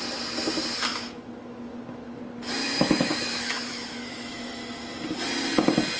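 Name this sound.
electric screwdriver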